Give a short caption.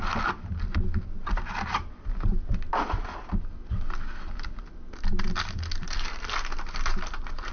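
Crinkling and tearing of plastic shrink wrap and foil wrappers as a Fleer Retro trading card box is unwrapped and its packs are handled on a tabletop.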